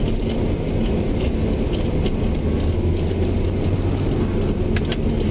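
Steady low rumble of a car driving along a paved road, heard from inside the cabin.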